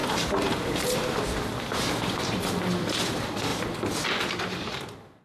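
Scattered knocks and rustling of people moving around a classroom desk as a student lays her head down on it. The sound fades out to silence about five seconds in.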